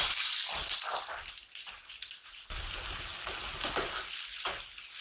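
Thin okonomiyaki batter sizzling faintly on a hot electric griddle as a ladle pours it and spreads it into a round, with small ladle taps on the plate; the sizzle starts up afresh about two seconds in.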